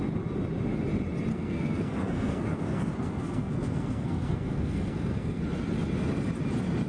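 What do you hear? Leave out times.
Freight train of container and tank-container wagons passing close, a steady loud rumble of wheels on rail with scattered clicks as the wheels cross rail joints.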